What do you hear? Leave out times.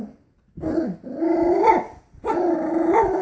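Cavalier King Charles Spaniel puppy growling and barking in repeated short bouts at a spring doorstop, with sharp clicks now and then between the bouts.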